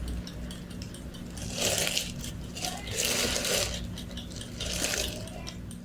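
A teaspoon scooping ground paprika from its container and sprinkling it onto breadcrumbs: three short rustling scrapes, over a steady low hum.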